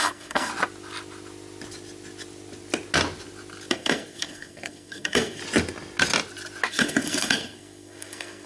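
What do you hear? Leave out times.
Scattered metallic clicks and knocks, about a dozen, from a hand and tool handling the metal chassis of an opened LED TV, over a steady low hum.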